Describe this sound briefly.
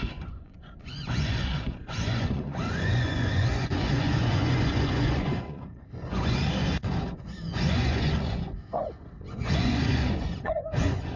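Gen8 RC rock crawler's electric motor and geared drivetrain whining and grinding close to the mic, which rides on the truck. It starts and stops repeatedly, with short pauses between bursts of driving.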